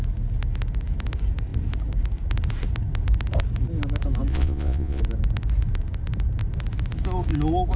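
Car interior while driving on a rough forest road: a steady low rumble of tyres and engine in the cabin, with a scatter of small sharp clicks through most of it. Low voices murmur briefly in the middle and again near the end.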